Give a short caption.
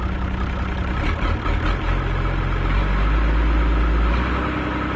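Perkins M130C 130 hp naturally aspirated six-cylinder marine diesel engine idling steadily.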